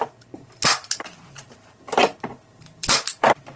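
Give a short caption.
A manual staple gun firing staples through upholstery fabric into a plywood chair seat: four sharp, separate snaps.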